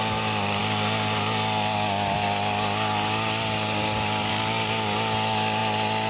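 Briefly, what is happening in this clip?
Small engine of a walk-behind power weeder running steadily under load while it tills the soil.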